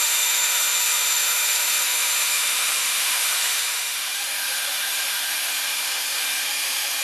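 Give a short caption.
Milwaukee cordless drill boring a 1/8-inch pin hole through a crepe myrtle wood handle clamped in a vise. The motor whine comes in short bursts that start, stop and change pitch as the trigger is worked.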